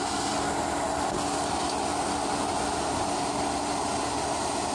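Steady background rumble and hum of an airport concourse's ventilation, with one light knock about a second in.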